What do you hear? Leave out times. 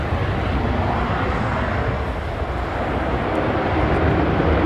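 A Royal Danish Air Force F-16AM's single Pratt & Whitney F100 turbofan running in full afterburner on take-off and climb-out.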